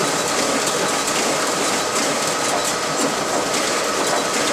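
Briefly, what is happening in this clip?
RISO ComColor 9050 high-speed inkjet printer with high capacity feeder and finisher starting up and running a 500-sheet duplex job: a steady mechanical whir with two constant hum tones and a rapid, continuous clatter of sheets feeding through.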